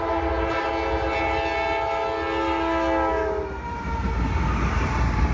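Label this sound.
freight train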